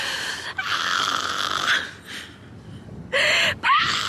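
A woman's long, loud, breathy exhales and a short whimpering cry with a rising pitch, a reaction to the freezing cold.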